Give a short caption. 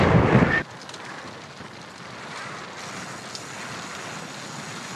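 Mountain bike rolling fast down a gravel road: a steady rush of tyres on gravel and wind on the microphone.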